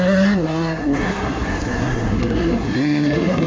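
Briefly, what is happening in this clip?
Two-stroke dirt bike engine under hard throttle in soft sand, its note rising and falling again and again as the rider works the throttle and gears.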